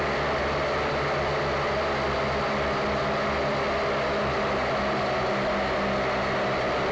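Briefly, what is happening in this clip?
WLtoys V222 quadcopter's four small electric motors and propellers whirring in flight, loud and close as picked up by its own onboard camera. A steady buzzing whine whose tones shift slightly in pitch as the craft manoeuvres.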